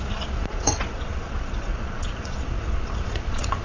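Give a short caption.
Close-miked ASMR chewing of a mouthful of food, with many small, irregular mouth clicks and smacks.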